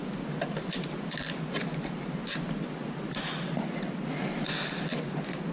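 Scattered sharp clicks and taps as a replacement 40 A cartridge fuse is pressed into its clips inside a Tesla Model S DC/DC converter, with the converter's wiring being handled; two clicks about three and a half and nearly five seconds in are the loudest.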